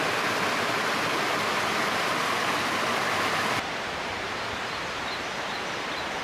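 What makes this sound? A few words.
stream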